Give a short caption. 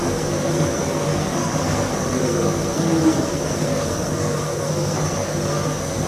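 Steady mechanical hum with a hiss, like a fan or ventilation running.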